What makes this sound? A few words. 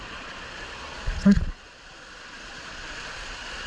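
water slide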